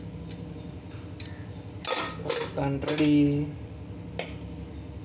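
Aluminium pressure cooker lid knocking against the pot as it is handled, a few sharp metallic clinks, the loudest a little over one and a half seconds in and another near the end.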